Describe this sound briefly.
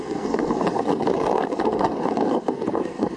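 Indistinct chatter of a small group of people talking over one another, with no pauses, over steady outdoor background noise.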